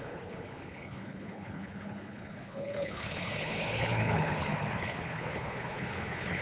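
Motor vehicle engine running with road and traffic noise. About three seconds in, the engine hum grows louder and a wider hiss joins it.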